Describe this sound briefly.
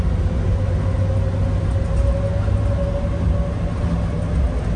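Bombardier Innovia APM 100 rubber-tyred people mover running on its guideway, heard from inside the car.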